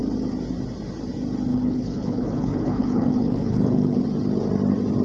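Helicopter flying overhead, a steady low drone that grows gradually louder.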